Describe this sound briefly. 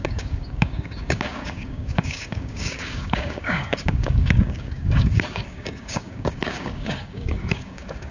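Irregular sharp knocks of a ball being struck and bouncing during a rally, mixed with footsteps on the court.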